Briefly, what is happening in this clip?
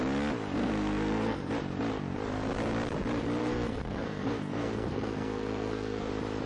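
KTM 450 four-stroke dirt bike engine being ridden hard, the revs rising and falling again and again as the throttle is worked and gears are changed.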